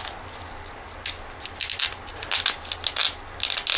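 Black plastic bubble wrap being pulled and unwrapped from a crystal by hand: short crinkling, rustling bursts in several clusters, starting about a second in.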